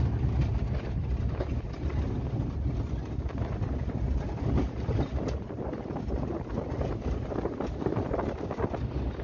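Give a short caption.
Vehicle driving along a dirt road, heard from inside.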